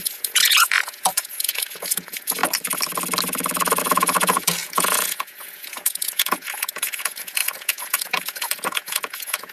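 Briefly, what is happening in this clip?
Metal hand tools clinking and clicking irregularly as a wrench is worked on a brake master cylinder's bolts and fittings.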